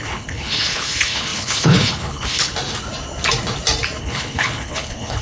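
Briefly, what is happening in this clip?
Light crackles and clicks of crisp pani puri shells being cracked open by hand, with a spoon scraping in a steel bowl of filling.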